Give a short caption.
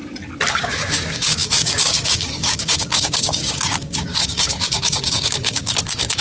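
Fish being scaled and cleaned with a knife.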